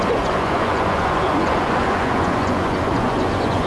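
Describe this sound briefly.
Distant jet engine noise of a four-engined Boeing 747-400 freighter at takeoff power on its takeoff roll: a steady rushing rumble that eases slightly.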